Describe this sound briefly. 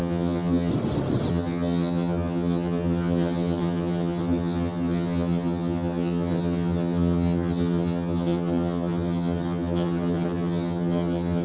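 Many small birds chirping in quick, overlapping calls over a steady low background hum.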